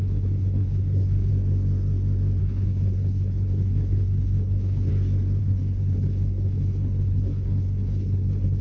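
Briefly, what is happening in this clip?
Steady low hum made of several evenly spaced pitches, unchanging in level throughout.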